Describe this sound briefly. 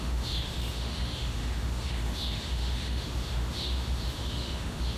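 Small birds chirping over and over, short high chirps with a few quick down-slurred notes, over a steady low rumble.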